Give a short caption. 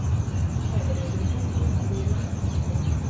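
Crickets chirring steadily at a high pitch over a low background rumble that grows slightly louder.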